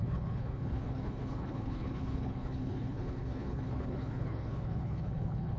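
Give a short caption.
Boat's swapped-in GM LS V8 engine running steadily under way at speed: a loud, even, low engine drone.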